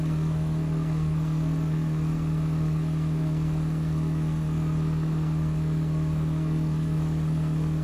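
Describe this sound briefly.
Freshly rebuilt Z22SE four-cylinder engine running at a steady speed on its first start after the rebuild.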